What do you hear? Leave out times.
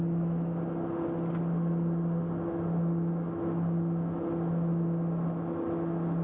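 Cockpit of a Let L-410 UVP-E20 at takeoff power: its two Walter M601E turboprop engines and propellers give a loud, steady drone through the takeoff roll and lift-off.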